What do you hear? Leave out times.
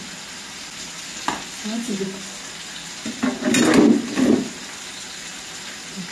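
Food sizzling steadily in a frying pan on a stovetop.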